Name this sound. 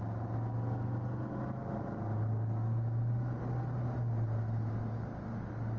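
fire truck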